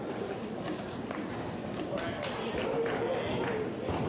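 Background voices of people talking in a large hall, with two sharp knocks about two seconds in, a quarter of a second apart.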